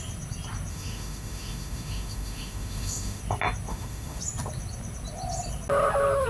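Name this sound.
grinding stone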